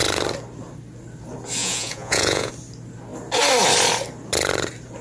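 A toddler making silly breathy noises, four short bursts, with a little voice in one of them just before the fourth.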